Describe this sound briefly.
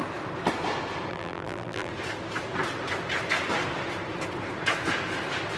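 Tennis rally on a clay court.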